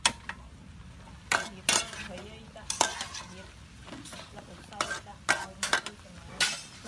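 A metal spatula and spoon scraping and clinking against a stainless steel wok, stir-frying snails in their shells with greens and chili. The strokes come irregularly, about a dozen of them, over a steady sizzle.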